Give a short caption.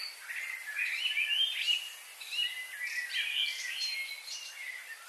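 Birds chirping and calling in quick, overlapping notes, with a faint steady hiss of outdoor background noise underneath.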